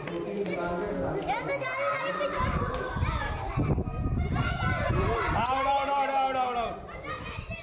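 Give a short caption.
A group of children shouting and calling out to one another as they play kabaddi, their high voices overlapping without a break.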